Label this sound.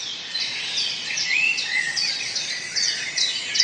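birds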